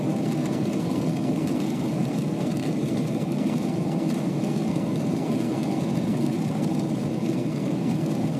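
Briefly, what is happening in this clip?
Steady cabin roar of a Boeing 777-300ER climbing out, its GE90 engines and rushing airflow heard from a window seat beside the wing. The sound is a deep, even rumble with no change in level.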